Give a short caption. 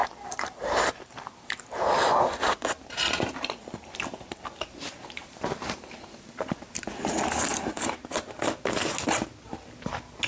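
Close-up chewing and biting sounds of a person eating egg noodles with boiled egg, picked up by a clip-on mic on his shirt.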